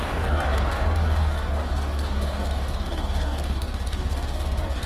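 David Brown tractor engine idling steadily with an even, low, rapid beat, running after its tappets were adjusted and its head gasket replaced.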